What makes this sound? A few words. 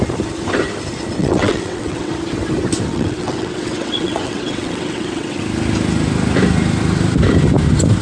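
passenger train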